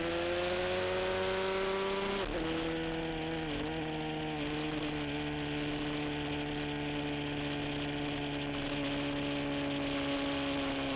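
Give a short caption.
Aprilia SXV supermoto's V-twin engine at racing speed, heard from a camera mounted on the bike.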